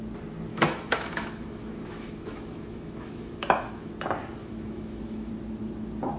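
Light clinks and knocks of a plastic rice paddle against a rice cooker's inner pot and a ceramic bowl as cooked rice is scooped and served: about six sharp taps in three small clusters, over a steady low hum.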